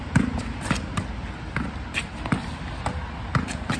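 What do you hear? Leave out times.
Tennis ball rallied off a stone wall with a racket: repeated sharp pops of racket strikes, the ball hitting the wall and bouncing on the ground, uneven in strength.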